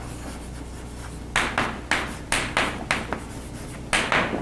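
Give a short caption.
Chalk writing on a blackboard.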